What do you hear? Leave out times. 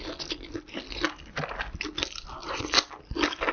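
Close-miked eating: wet, crunchy chewing and smacking as a sausage and kimchi are bitten and chewed, a dense uneven stream of small crunches and clicks.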